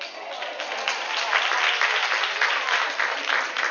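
Congregation applauding, many hands clapping together, swelling over the first second and holding steady.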